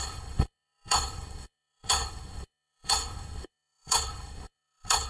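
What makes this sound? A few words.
clock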